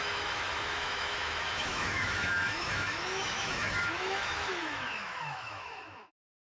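Table saw ripping a strip of wood, then switched off about three and a half seconds in, the blade whining down in falling pitch as it coasts to a stop. The sound cuts off abruptly near the end, followed by a short click.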